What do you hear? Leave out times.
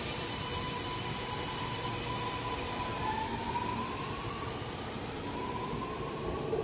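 Alstom Metropolis metro train at the platform with a steady running hum.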